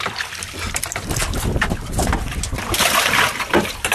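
Water sloshing and splashing against the side of a small fishing boat on choppy sea, with a louder rush of water noise about three seconds in.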